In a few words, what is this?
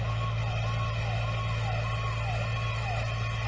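siren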